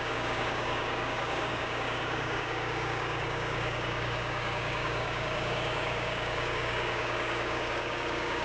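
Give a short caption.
John Deere farm tractor engine idling steadily.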